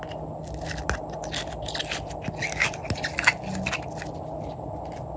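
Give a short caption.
Glitter slime being squeezed and pulled by hand out of a plastic compartment tray.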